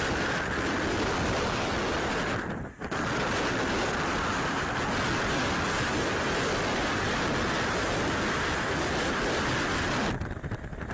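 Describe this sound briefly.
Hurricane wind blasting the microphone along with storm-surge waves breaking and floodwater rushing, a dense steady rush of noise.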